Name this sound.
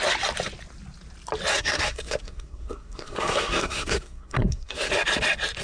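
water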